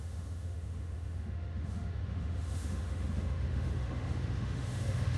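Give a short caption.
Shore Line East push-pull train rolling past: the stainless steel coaches' wheels rumble over the rails.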